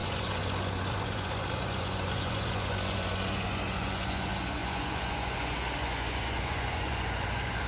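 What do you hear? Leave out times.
Diesel tractor engine running steadily at an even speed, a constant low hum with no revving.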